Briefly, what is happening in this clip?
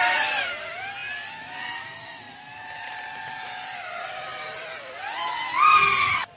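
Racing quadcopter drones whining from their motors and propellers, the pitch rising and falling as they throttle and fly past.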